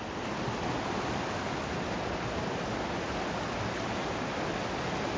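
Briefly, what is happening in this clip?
A river in spate, running high and fast after three days of persistent rain.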